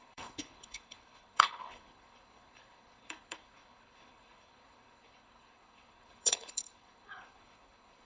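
Kitchenware handled on a countertop: a few separate knocks and clicks, the loudest about one and a half seconds in, then a quick run of metal and glass clinks near the end as a stainless measuring cup is set into a glass measuring jug.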